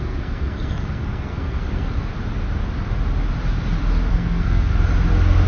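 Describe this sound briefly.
Steady low rumble of road traffic, with a crow cawing now and then.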